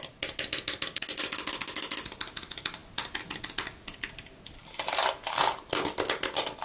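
Typing on the BOOX Tab Ultra C's keyboard cover: rapid, clicky keystrokes in quick runs with brief pauses between them, stopping just before the end.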